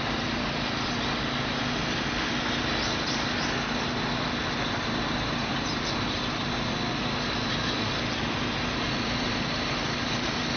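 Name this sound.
ambient noise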